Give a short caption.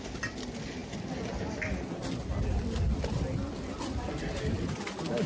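Pigeons cooing low and repeatedly over the murmur of a crowd talking.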